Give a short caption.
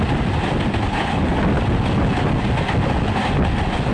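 Passenger train running at speed, heard from the coach side: a steady rumble of wheels on the rails mixed with wind buffeting the microphone.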